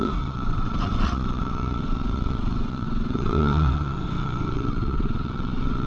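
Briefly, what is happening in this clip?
Suzuki LT-R450 quad's single-cylinder four-stroke engine riding on the dunes.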